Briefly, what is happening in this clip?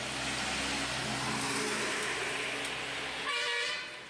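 Oil sizzling as battered potato chops deep-fry in a large wok, over a steady hum of street traffic.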